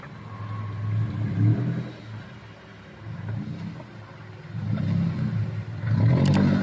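Small pickup truck's engine revving up and down in repeated surges as it pushes through a shallow river, growing louder near the end.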